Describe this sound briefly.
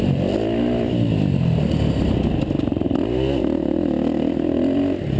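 KTM 350 dirt bike engine being ridden hard.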